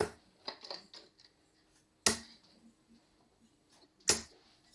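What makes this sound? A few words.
dartboard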